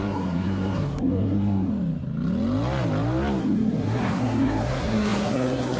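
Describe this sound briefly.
Side-by-side (UTV) race engine running hard and continuously.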